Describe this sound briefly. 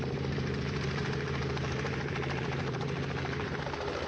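Robinson R44 Clipper II helicopter flying low and close past, its six-cylinder piston engine and rotor running steadily.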